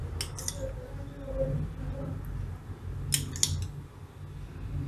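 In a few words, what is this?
spoon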